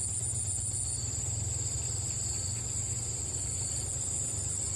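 Crickets chirring steadily in a continuous high-pitched trill; a second, higher trill stops about a second in. A low steady rumble runs underneath.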